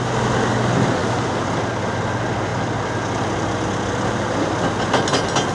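Diesel engine of a Terex backhoe loader running steadily with a low hum while it loads snow into a dump truck. Near the end comes a quick run of sharp knocks and clinks.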